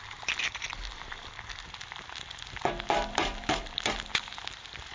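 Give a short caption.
Thick-cut bacon and eggs sizzling in an iron frying pan over a campfire.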